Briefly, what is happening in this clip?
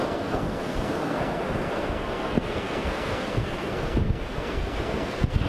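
Ocean surf breaking and washing up the sand, a steady rush of water, with wind buffeting the microphone.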